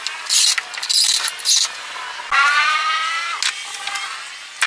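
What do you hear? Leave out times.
Workshop cabinet assembly.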